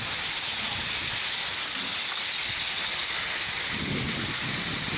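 Garden hose nozzle spraying a fine mist of water over plastic toy tractors: a steady hiss of spray.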